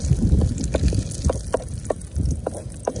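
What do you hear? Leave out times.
Wooden spatula knocking and scraping against a steel wok while garlic and red chillies fry in oil.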